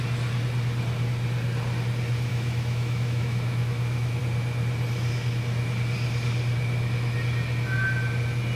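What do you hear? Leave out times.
Steady low machine hum with a faint, thin, high whine over it, unchanging throughout.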